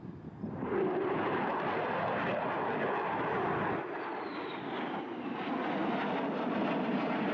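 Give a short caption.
Military fighter jet flying overhead.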